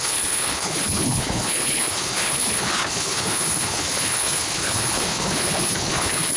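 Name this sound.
insect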